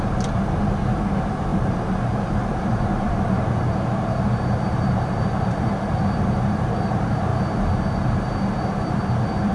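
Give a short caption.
Steady cockpit noise of a Beechcraft Premier 1A business jet in the climb: rushing airflow over the hum of its twin turbofan engines, with a faint steady high whine.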